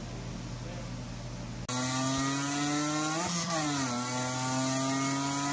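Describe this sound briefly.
BMW E36 rally car's engine on a chassis dyno.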